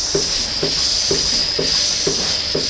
Halenfeld, Buchet, Deutschland - Eine Kuh wird automatisch gemolken /
Eine Kuh steht im Melkroboter und wird um 11 Liter Milch erleichtert.
One cow in the milking robot be pumped 11 liters of milk.